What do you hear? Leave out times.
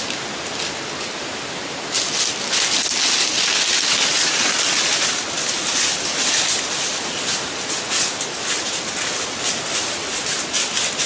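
Dry leaves and brush rustling and crackling in irregular bursts.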